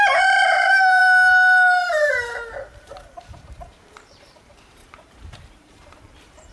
Yangshuo area, cock, recorded by VJ Rhaps